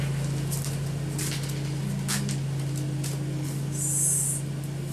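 A steady low mechanical hum runs throughout, with a few soft swishes of tarot cards being handled and a brief hiss about four seconds in.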